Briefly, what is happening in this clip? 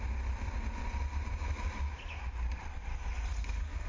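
Racing go-kart running at speed around an indoor track, its pitch rising and falling with the straights and corners, over a heavy low rumble on the onboard microphone.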